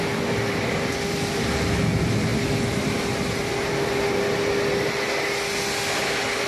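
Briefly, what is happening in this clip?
A 4000-tonne Kramatorsk K8546 hot forging press running with a steady mechanical hum and a constant tone over a rumble of shop noise. No forging blows are heard.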